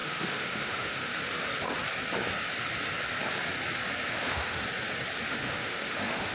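Running water from a stream, a steady rush, with a few sharp ticks now and then.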